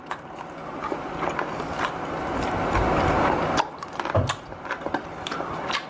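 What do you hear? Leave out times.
Close-up chewing and crunching of crispy-skinned air-fried chicken eaten by hand: irregular crackles and clicks with soft mouth sounds.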